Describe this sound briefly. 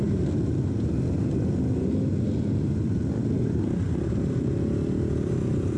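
SSR150 small-wheel pit bike's air-cooled single-cylinder four-stroke engine, heard close up from the handlebars.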